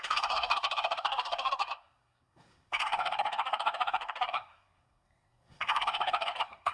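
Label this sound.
turkey call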